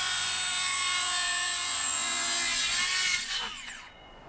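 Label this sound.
circular saw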